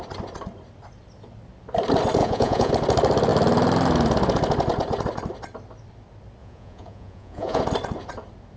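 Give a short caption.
Single-cylinder Briggs & Stratton Classic push-mower engine being pull-started on starting fluid.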